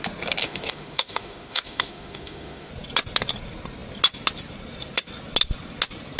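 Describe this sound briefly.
Metal chisel tapping and chipping at wet rock around an embedded crystal.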